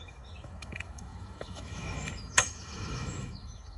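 Outdoor garden ambience with faint bird chirps and a few light knocks, broken by one sharp click about two and a half seconds in.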